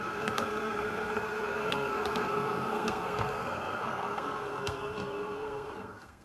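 A model diesel multiple unit running past on the track, its small electric motor humming steadily with occasional light clicks from the wheels and track, then fading away about five and a half seconds in.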